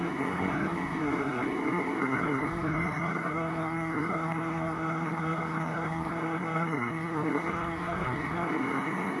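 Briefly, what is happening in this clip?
AKT TT 250 Adventour motorcycle engine running under way. Its pitch climbs and eases off a few times as the rider opens and closes the throttle, over a steady rush of wind and road noise.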